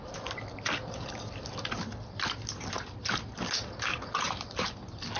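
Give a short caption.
Jelly slime squished and pressed by hand, giving quick sticky clicks and pops.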